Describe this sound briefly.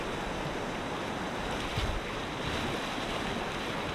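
Steady rushing of river whitewater, an even wash of water noise.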